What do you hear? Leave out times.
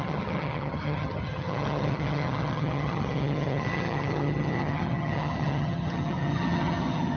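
A jet airliner flies past.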